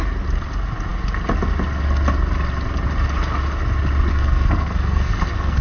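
Fishing boat's engine running steadily with a low drone, under scattered knocks and splashes from fish and net being handled.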